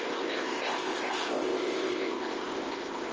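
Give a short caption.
Passenger train coaches rolling past at departure speed: a steady rumble of wheels on rail.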